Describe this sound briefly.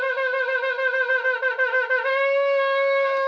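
Shofar blown in two long blasts.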